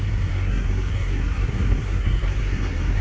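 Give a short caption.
BMW HP4's inline-four engine running steadily.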